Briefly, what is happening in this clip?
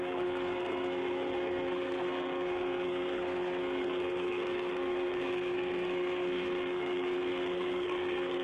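Atlas Copco Boltec rock-bolting rig running with a loud, steady droning hum made of several held tones.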